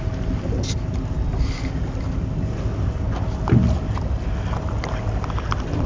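Steady low rumble of wind and water around a small boat, with one thump nearly three and a half seconds in and a few light clicks after it.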